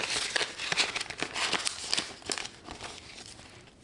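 Plastic Canadian banknotes and a cash envelope rustling and crinkling as bills are handled and slid into the envelope, with small crisp ticks among the rustle. It dies down in the last second or so.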